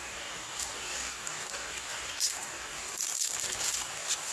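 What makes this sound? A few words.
cleaver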